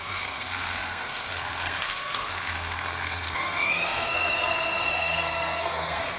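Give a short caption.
AGARO Supreme cordless stick vacuum cleaner's brushless motor running with a steady high whine and airflow hiss.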